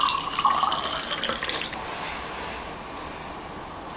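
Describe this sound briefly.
Clicks and rattles from a plastic supplement jar being opened and handled.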